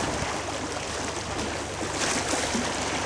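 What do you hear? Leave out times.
Steady wind noise on the microphone over rushing water.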